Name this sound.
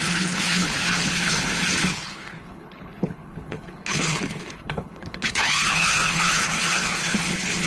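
electric screwdriver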